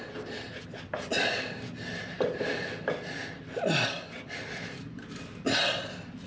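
A man grunting and breathing hard with effort while forcing a brake band into place, about five short breathy bursts, two of them sliding down in pitch.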